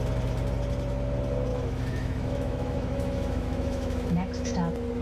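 Interior drone of a moving bus: a steady engine and road noise with a humming note over it. Short snatches of voices come in near the end.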